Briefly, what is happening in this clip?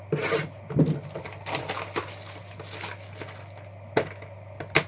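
Hands opening a trading-card box and handling its wrapper and cards.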